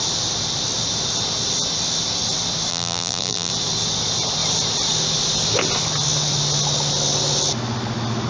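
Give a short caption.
Insects chirring steadily in a high band.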